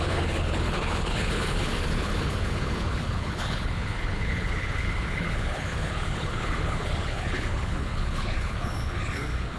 萬壽路二段, Wandan Township - Traditional market entrance
Traditional market entrance, Hot weather, traffic sound, Beside the store where lunch is sold
Binaural recordings, Sony PCM D100+ Soundman OKM II